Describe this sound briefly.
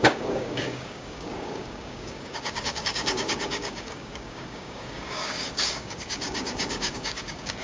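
Paintbrush stroking ink onto thin card, a soft quick scratchy rubbing in bursts of rapid strokes with short pauses between.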